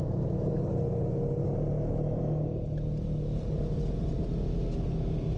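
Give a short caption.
Side-by-side UTV engine running steadily as the vehicle drives along, heard from on board.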